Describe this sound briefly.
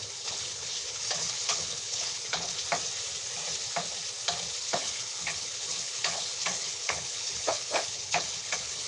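Garlic sizzling in hot oil in a frying pan, with a spatula scraping and clacking against the pan as it is stirred.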